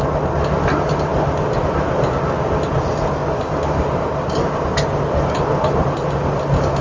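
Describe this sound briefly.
Steady road and engine noise inside a moving car's cabin at highway speed.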